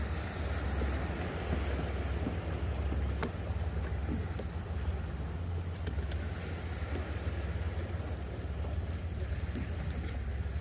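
Wind rumbling on the microphone over water sloshing against a kayak at sea, with a few faint clicks.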